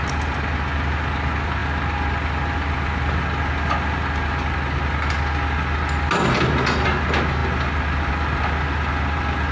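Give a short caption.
A skip-bin truck's diesel engine idling steadily.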